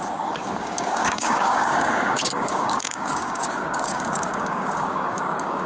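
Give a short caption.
Metal handcuffs being put on a person's wrists: several sharp clicks of the cuffs ratcheting shut, with metallic jangling.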